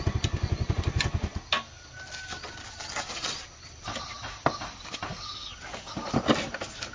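Yamaha step-through motorbike's small single-cylinder engine running with a steady throb, then switched off about one and a half seconds in. Afterwards, birds call and there are a few knocks.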